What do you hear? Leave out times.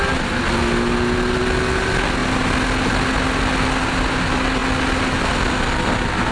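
Kawasaki Z900 inline-four engine heard from the rider's seat while riding at highway speed.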